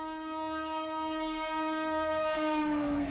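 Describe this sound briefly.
WAP-7 electric locomotive's air horn sounding one long single-tone blast that grows steadily louder as the train approaches.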